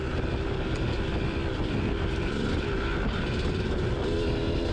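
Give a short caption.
2001 Kawasaki KX250 two-stroke dirt bike engine running under riding load, holding fairly steady revs with small rises and dips, with wind noise on the microphone.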